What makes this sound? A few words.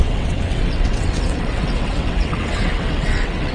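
wind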